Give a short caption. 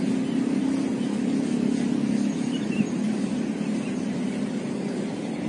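Steady low drone of an engine running.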